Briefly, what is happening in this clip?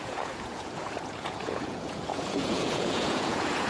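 Small Black Sea waves washing up onto a sandy shore.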